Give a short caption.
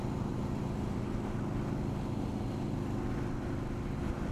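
Yamaha Road Star Warrior 1700's air-cooled V-twin engine running steadily at highway cruising speed, heard from the rider's helmet together with wind and road noise. The engine pitch holds level throughout, with no revving or shifting.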